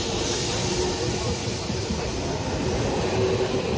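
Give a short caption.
Seibu 40000 series electric train pulling out and accelerating, its motor whine rising in pitch over the steady rumble of the wheels.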